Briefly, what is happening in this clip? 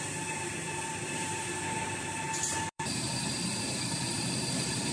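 Toilet paper converting line running: the log saw and roll conveyors make a steady machine drone with a constant whine. A sharp hiss with a falling squeal comes several times.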